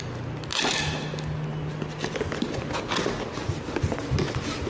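A cardboard gift box being opened by hand: one sudden loud sound about half a second in as the clear sticker seal on the lid flap is pulled free, then light taps, scrapes and paper rustling as the lid is lifted and the packaging inside is handled.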